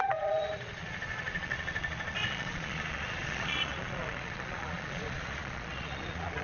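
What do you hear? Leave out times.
Street ambience of a town road: a steady rumble of traffic and scattered voices.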